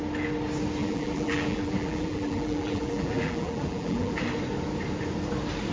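Paris Métro MF 77 train running through a tunnel, heard from inside the car: a steady rumble of the wheels on the track with a constant hum. Brief higher clicks come every second or so.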